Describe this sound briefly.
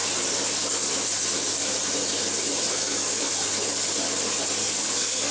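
Steady rush of water circulating through an aquarium's standpipe overflow and plumbing, over a constant low hum.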